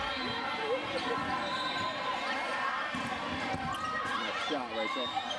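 Indoor volleyball rally in a large gym: the ball struck several times by passes and sets, with players and spectators calling out over a steady background of crowd voices and shoe squeaks.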